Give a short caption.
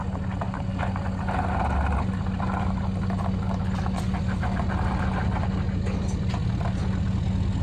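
Pickup truck engine idling with a steady low hum while it moves a boat trailer at a launch ramp.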